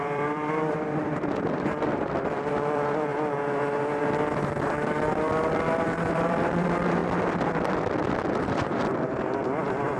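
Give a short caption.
Two-stroke racing kart engine at racing speed, heard onboard.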